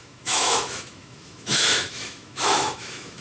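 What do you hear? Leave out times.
A man breathing hard under exertion.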